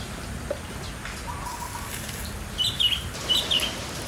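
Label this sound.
animal call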